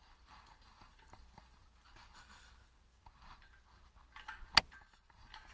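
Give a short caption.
Metal knocks and clanks from a stripped car body shell and its steel frame being handled.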